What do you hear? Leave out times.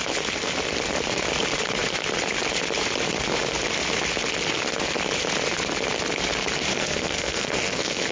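Steady rain falling on a surface: an even hiss thick with the patter of individual drops.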